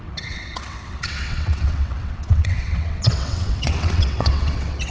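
Badminton doubles rally: sharp cracks of rackets striking the shuttlecock, court shoes squeaking on the wooden floor and footfalls thudding, echoing in a large sports hall.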